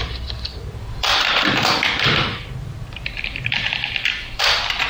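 Typing on a computer keyboard: faint quick key clicks in three short runs with pauses between.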